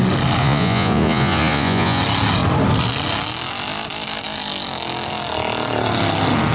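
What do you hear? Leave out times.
Lifted pickup truck's engine revving hard under load as it churns through deep mud.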